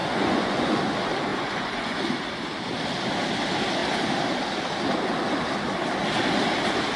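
Choppy water washing and wind on the microphone: a steady rushing noise with no distinct events.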